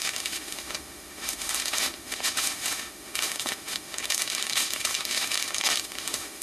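Packaging crinkling as it is handled by hand, in short scattered rustles, with one sharp tap about five and a half seconds in.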